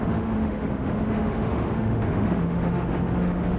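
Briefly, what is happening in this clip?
In-cockpit sound of a Caterham Seven race car's four-cylinder engine running at high revs with wind rushing past the open cockpit.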